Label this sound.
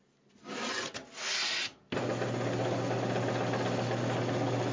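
bandsaw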